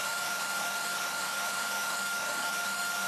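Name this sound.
electric motor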